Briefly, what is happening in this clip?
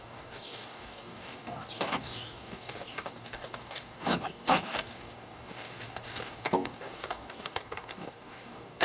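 Wooden joists knocking as they are handled and set into their hangers, with scattered knocks.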